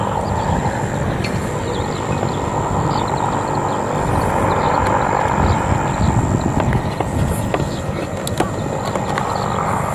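Distant airship propeller engines droning steadily as the blimp climbs away, with a few sharp clicks in the second half.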